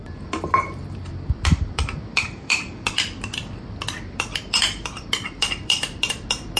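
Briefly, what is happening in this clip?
Kitchen utensils clicking and clinking against dishes: a few scattered light taps.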